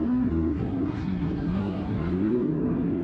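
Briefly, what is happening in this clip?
Motocross bike engine heard from the bike itself, revving hard and dropping off over and over as the rider opens and chops the throttle around the track, with a steady low wind rumble underneath.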